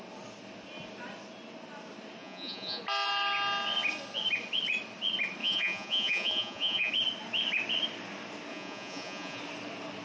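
A JR 205 series electric train sounds one short horn blast about three seconds in, as it prepares to depart. A quick run of high two-note chirps follows for about four seconds, over the train's steady hum.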